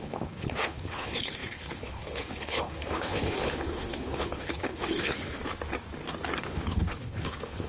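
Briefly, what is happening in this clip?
Close-miked chewing and wet mouth sounds of eating soft chicken curry and rice, irregular and continuous, broken by a few brief silent cuts.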